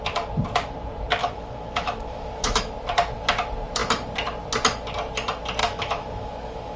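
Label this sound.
computer keyboard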